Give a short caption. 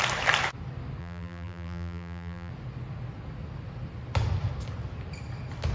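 Table tennis rally.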